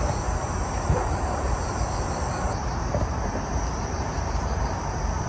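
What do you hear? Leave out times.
Crickets chirping steadily in the background.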